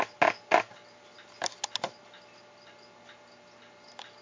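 A few sharp taps and clicks of handling: three quick taps in the first second, a cluster of light clicks about two seconds in, and one more near the end.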